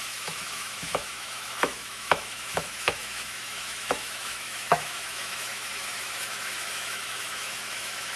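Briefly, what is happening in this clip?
Beef cubes sizzling as they brown in a hot pan, stirred with a wooden spatula that clacks against the pan a number of times.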